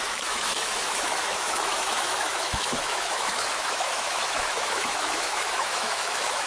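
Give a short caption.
Small shallow stream rushing and babbling steadily over riffles of stones, with a few faint low bumps now and then.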